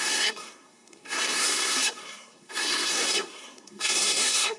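A person blowing hard on the glowing embers of a small stick-and-paper fire in a brick pit, four long blows about a second and a half apart, to make it flare into flame.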